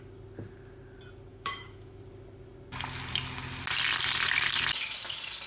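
Cornstarch-coated chicken pieces shallow-frying in hot oil in a pan, sizzling. The sizzle starts suddenly about halfway through and is loudest shortly after. Before it, a spoon clinks once against a glass mixing bowl.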